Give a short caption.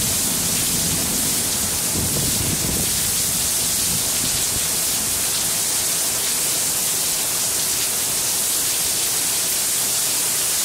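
Heavy rain falling steadily with a loud hiss.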